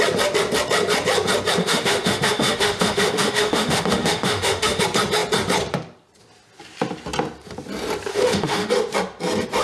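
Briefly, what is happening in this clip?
Hacksaw cutting through a small metal screw to shorten it, in quick, steady back-and-forth strokes.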